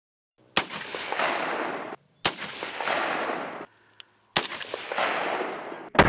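AK-47 rifle fired in single shots: three reports about two seconds apart, each echoing away over more than a second, then another sharp shot and a couple of quieter cracks near the end.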